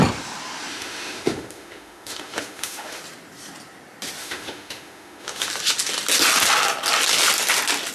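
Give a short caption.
Canon inkjet printer printing a sheet.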